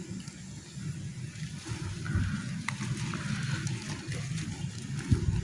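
Water spinach plants rustling as they are handled and picked by hand, with a few sharp clicks.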